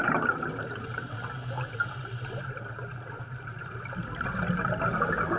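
Underwater bubbling: streams of air bubbles rising through water, a steady grainy bubbling rush that drops away sharply at the very end.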